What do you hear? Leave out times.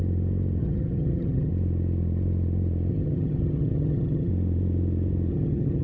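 Race motorcycle engine heard from on board at low revs as the bike rolls slowly.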